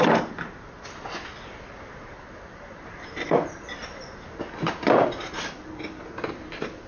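Wooden slats being set down by hand onto a wooden drawer frame: a few sharp wooden knocks and clacks, the loudest about four and a half seconds in, with quiet between.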